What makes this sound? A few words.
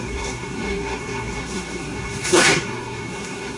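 mixer jar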